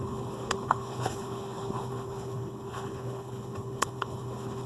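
Buttons of a handheld OBD-II code reader clicking under a thumb: three clicks about a second in and two more about four seconds in, over a faint steady hum.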